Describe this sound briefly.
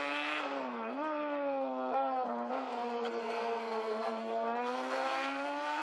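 Racing car engines under hard acceleration, one car after another. Each engine revs up through the gears, climbing in pitch and dropping sharply at every upshift.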